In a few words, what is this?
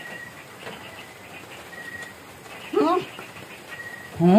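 cooking pot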